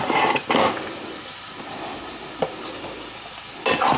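Dishes and a serving spoon knocking as cooked rice is scooped into a bowl: a few clinks at the start, a sharp knock about half a second in, then a burst of clatter near the end.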